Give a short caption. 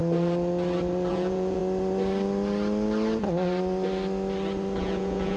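BMW S1000RR inline-four with its catalytic converter removed, pulling hard and accelerating.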